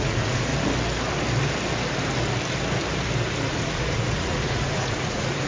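Aerated water bubbling and running in a live seafood tank, a steady hiss with a low steady hum underneath.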